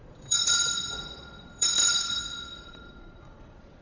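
Altar bells rung twice at the elevation of the chalice, the signal for the consecration: two bright metallic shakes, each with a quick double strike, ringing on and fading out.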